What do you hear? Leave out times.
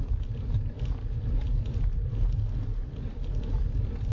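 Wind rumbling on the microphone of a bicycle-mounted camera while riding, mixed with tyre noise on rough asphalt: a steady, fluttering low rumble.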